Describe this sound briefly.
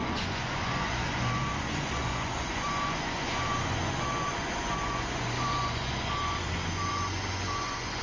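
Fire engine's diesel engine running, its revs rising and falling.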